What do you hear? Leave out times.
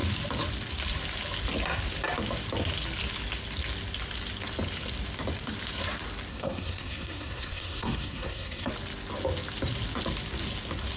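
Sliced onion and chopped garlic sizzling in oil in a nonstick wok while a slotted spatula stirs and scrapes them, a steady frying hiss broken by many short scrapes. A few sharper knocks of the spatula on the pan stand out, the loudest one late on.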